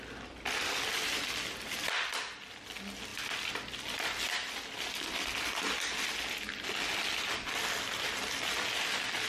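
Plastic packaging of a hair-extension bundle crinkling and rustling as it is handled and opened, with sharp crackles scattered through it, the loudest about one and a half seconds in and near the end.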